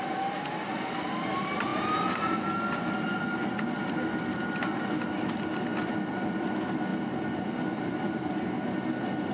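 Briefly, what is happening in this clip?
Rolls-Royce engines of a Boeing 767-300ER powering up to takeoff thrust, heard from inside the cabin.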